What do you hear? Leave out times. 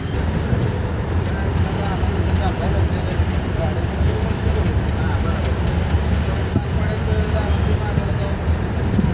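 Coach engine rumbling low and steady with road noise, heard from inside the moving bus.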